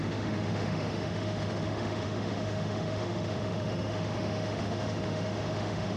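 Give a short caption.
Sumitomo HA60C asphalt paver's diesel engine running steadily at work.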